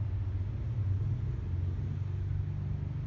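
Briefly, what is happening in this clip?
Steady low hum of a running motor.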